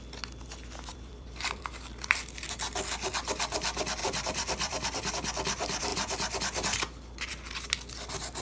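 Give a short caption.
A small piece of sandpaper scrubbed rapidly back and forth along the steel slide of a Taurus 709 Slim pistol, stripping its black finish down to bare metal.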